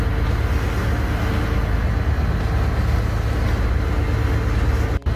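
Small passenger boat's engine running steadily under way, a loud low rumble with water rushing past the hull. The sound breaks off for an instant near the end.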